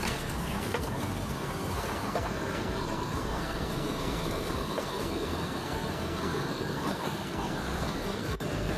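Handheld butane blowtorch burning steadily as its flame browns grated cheese on a stone mortar, with a few light clicks in the first two seconds.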